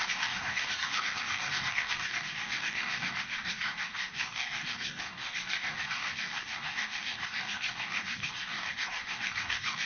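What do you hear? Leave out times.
Wire whisk twirled rapidly between the palms through cream and water, a fast rhythmic swishing and churning as the malai is churned to separate out the butter.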